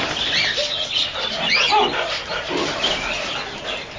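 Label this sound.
dog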